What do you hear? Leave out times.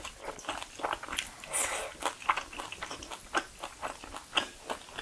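Close-miked eating sounds: a person chewing food, with many crisp crunches one after another.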